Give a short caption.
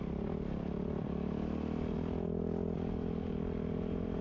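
Dirt bike engine heard from the rider's helmet, running under way with the throttle opening and closing so the pitch rises and falls again and again.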